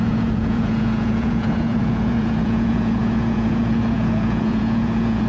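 Engine of a TS80 tracked skid steer loader running steadily as the machine drives, with a constant low hum.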